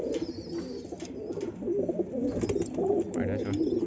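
Domestic pigeons cooing steadily inside their loft, with a few light metal clicks as a steel padlock is hung on the hasp of the loft's perforated metal door.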